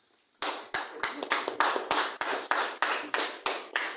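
Hands clapping in a steady rhythm, about three claps a second, starting just over half a second in.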